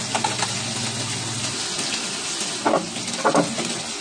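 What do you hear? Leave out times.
Minced garlic and dried chillies frying in oil in a small hammered aluminium pan, a steady sizzle, with a wooden stick knocking and scraping against the pan now and then.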